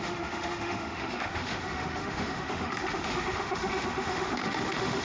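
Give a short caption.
Two 15-inch gauge steam locomotives coupled together run slowly past at a platform, a steady working sound growing louder as they near.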